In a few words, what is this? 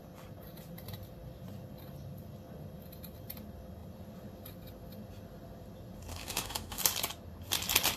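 rustling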